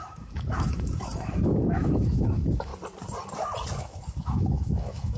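Two dogs play-wrestling up close, making rough, uneven play vocal sounds amid scuffling, with the loudest stretch about two seconds in.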